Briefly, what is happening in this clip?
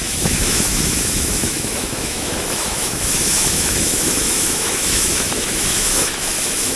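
Wind buffeting the microphone: a steady, uneven rumbling rush with a fainter hiss above it.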